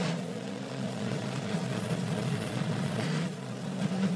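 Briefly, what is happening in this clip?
Electric juicer motor running loud and steady while vegetable pieces are pressed down its feed chute.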